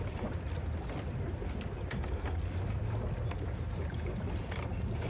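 PVC union nut on pool plumbing being handled and threaded back on by hand: light plastic ticks and one sharp click about one and a half seconds in, over a steady low hum.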